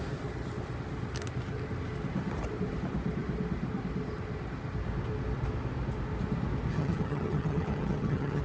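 Ride noise inside an Amtrak Amfleet I coach running on the rails: a steady low rumble under a constant hum, with a single sharp click about one and a half seconds in, growing a little louder after the halfway point.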